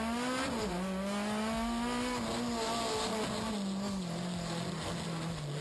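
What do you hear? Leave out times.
Race car engine heard from inside the cockpit, its revs climbing and falling over and over as the car accelerates, brakes and shifts through a slalom course.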